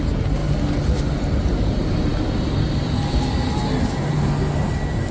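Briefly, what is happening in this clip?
Steady low rumble of city traffic, with voices of passers-by in the background.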